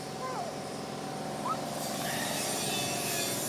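A steady mechanical hum, with a few short faint rising chirps and faint distant voices.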